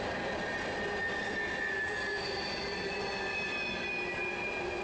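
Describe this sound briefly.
Empty coal hopper cars of a freight train rolling past, a steady rumble of steel wheels on rail with high wheel squeals that drift slowly in pitch and come and go.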